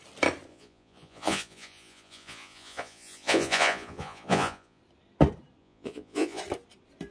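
Cardboard packaging and cookware being handled: short bouts of paper and cardboard rustling and scraping, with one sharp knock about five seconds in.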